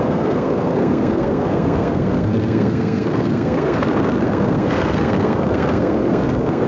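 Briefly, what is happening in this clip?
Scooter engine running on the move.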